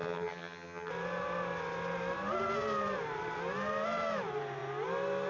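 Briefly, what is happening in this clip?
5-inch FPV freestyle quadcopter's brushless motors and propellers whining, the pitch constantly rising and falling as the throttle is worked through turns and climbs.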